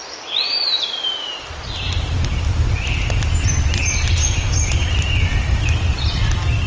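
Forest ambience: birds calling, with a sliding call about half a second in and again near the end and scattered chirps in between. A steady low rumble runs underneath from about one and a half seconds in.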